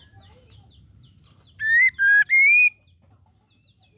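Female white-rumped shama giving three loud whistled calls in quick succession about two seconds in. The last call rises in pitch and is the longest. Faint chirps of other small birds come before and after.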